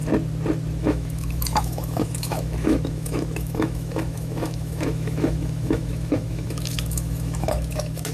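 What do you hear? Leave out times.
Close-miked crunching of bar chalk being bitten and chewed: many sharp crisp snaps and crackles in quick irregular succession, over a steady low hum.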